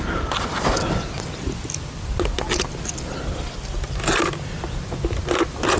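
A plastic bottle being handled while small items are put into it: quiet scraping with a few short clicks and knocks, the sharpest about four and a half seconds in.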